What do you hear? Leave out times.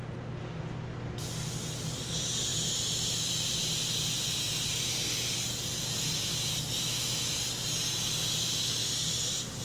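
Airbrush spraying paint.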